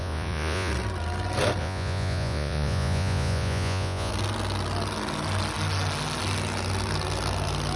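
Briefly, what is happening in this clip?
Monster truck engines running loud, revving up and down, over the noise of the grandstand crowd.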